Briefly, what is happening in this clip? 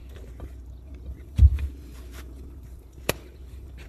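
Split firewood crackling in a small stainless box-type wood stove under a kettle: scattered small ticks and snaps.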